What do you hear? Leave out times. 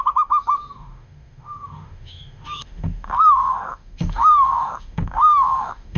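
Zebra dove (perkutut) cooing loudly.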